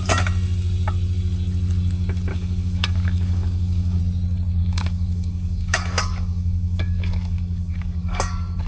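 A spatula clinking and knocking against a frying pan and a stainless steel bowl as cooked mud crab pieces are lifted out of the sauce: a scattering of sharp clinks over a steady low hum.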